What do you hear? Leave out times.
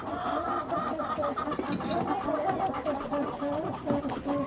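A crowd of caged hens clucking together, many short calls overlapping without a break.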